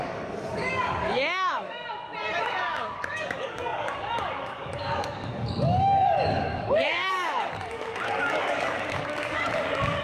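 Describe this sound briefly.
Basketball being dribbled on a hardwood gym floor, with short sneaker squeals from players cutting on the court, under steady spectator chatter.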